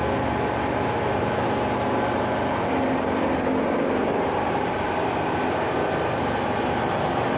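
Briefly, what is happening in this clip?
Charcoal briquette-making machinery running steadily: a loud, continuous mechanical drone with a few held whining tones over it.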